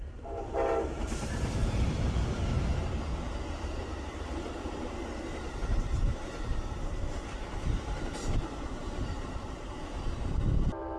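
A train passing close by: a short horn blast about half a second in, then a steady roar of wheels and cars on the rails. The roar cuts off abruptly, and near the end a locomotive horn sounds a steady chord.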